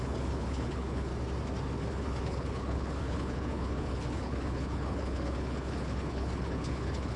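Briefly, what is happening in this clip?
Rice combine harvester running steadily as it cuts standing paddy: a constant low engine hum under an even mechanical rush.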